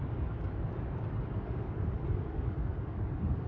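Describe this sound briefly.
Four-engined Airbus A380's jet engines rumbling steadily as the airliner climbs away after takeoff, a dense low roar without breaks.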